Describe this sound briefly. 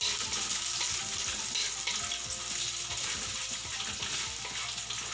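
Sliced garlic sizzling in hot oil in a metal wok, sautéing until lightly browned. A wooden spatula stirs it, with scattered short scrapes and taps against the pan.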